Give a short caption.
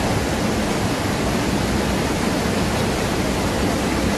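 Waterfall: falling water rushing with a steady, unbroken hiss.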